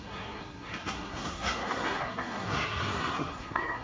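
Gym weight equipment knocking: a few light metal clinks, then a dull thump a little under three seconds in.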